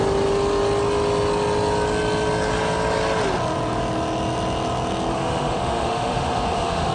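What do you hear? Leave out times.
Two V8 cars, a Ford Mustang GT 5.0 and a Mercedes E55 AMG, racing at full throttle: the engine note climbs steadily in pitch through each gear and drops sharply at each upshift.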